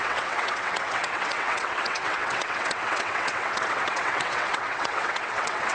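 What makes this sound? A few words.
applause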